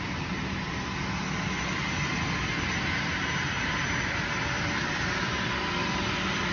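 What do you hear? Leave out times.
Distant jet aircraft noise.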